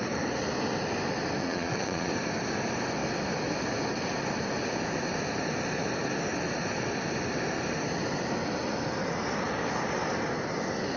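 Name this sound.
flamethrower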